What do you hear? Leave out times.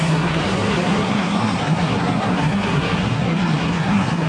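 John Deere 6950 self-propelled forage harvester chopping grass silage, with a New Holland tractor and trailer running alongside. A loud, steady heavy drone carries a whine that changes pitch a couple of times.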